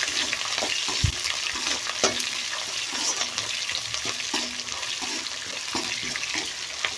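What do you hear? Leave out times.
Chopped onion and dried red chillies sizzling in hot oil in a kadai as they are sautéed, with a steel spatula scraping and tapping against the pan again and again as it stirs.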